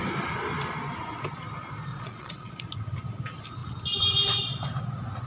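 Steady rumble of road traffic, with a few faint metallic clicks from a screwdriver working the terminal screws of a motorcycle battery. A brief high-pitched tone sounds about three and a half seconds in.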